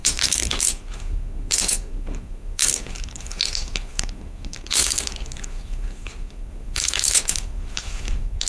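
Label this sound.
rustling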